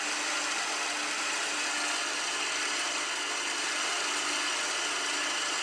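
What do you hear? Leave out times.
Vertical milling machine cutting a groove with a 6 mm end mill at 1600 RPM, taking 1 mm deep passes: a steady machining noise with a constant whine.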